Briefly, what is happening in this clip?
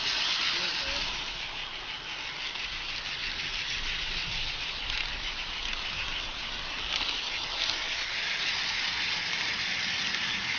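Steady rushing hiss of an HO-scale model train rolling along the track, heard close up from a camera riding on the train.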